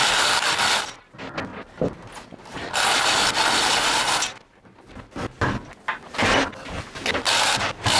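An angle grinder cutting steel stops about a second in. After it, a manual chain hoist clicks and its chain rattles in short, uneven spells as a steel hull plate is hoisted into place.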